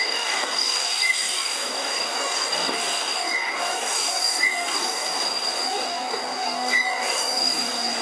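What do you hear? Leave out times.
JR Central KiHa 75 diesel railcar moving slowly through a shunting move, its engine and wheels running over the rails.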